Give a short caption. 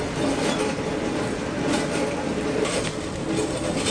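Chestnuts tumbling inside a rotating perforated-metal drum roaster: irregular clicks and rattles over the machine's steady running rumble.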